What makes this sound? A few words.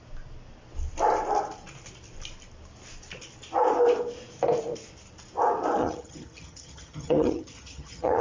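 dog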